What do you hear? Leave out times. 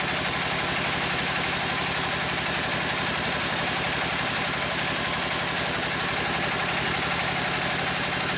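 Sawmill band saw running steadily, its blade cutting lengthwise through a teak log with a high hiss over the machine's low hum.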